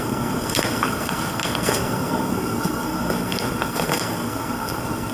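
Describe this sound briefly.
A few faint clicks and taps of small objects being handled on a table.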